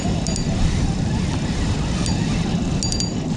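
Spinning fishing reel clicking in a few short, sparse ticks with a high metallic ring while a red drum is being played on a bent rod, over a low steady rumble of wind and water.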